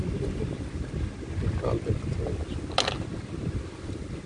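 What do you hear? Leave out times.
A moving vehicle's running noise mixed with wind buffeting the microphone: a steady low rumble.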